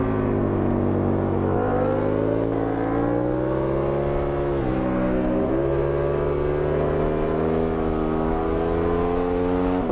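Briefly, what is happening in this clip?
Aprilia Tuono 1000R's V-twin engine under hard riding. Its pitch rises and falls continuously through the bends, with several abrupt drops as the rider shifts or rolls off. Wind rush sits under it.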